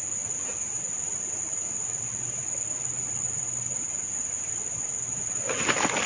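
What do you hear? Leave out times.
Steady high-pitched insect drone, one unbroken tone from cicadas or crickets.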